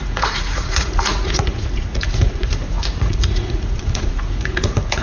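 Scattered light clicks and faint crinkling of hands handling a sheet of foam adhesive dimensionals and small paper pieces, picking and peeling the dots off their backing. The clicks come several at a time early on and thin out later.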